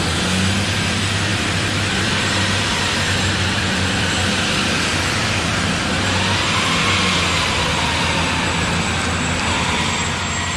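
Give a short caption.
A heavy vehicle's engine running steadily, a low drone whose pitch shifts up and down in steps.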